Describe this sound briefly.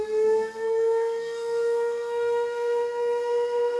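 Sentry 16V1T-B outdoor warning siren sounding the Attack signal with a single tone.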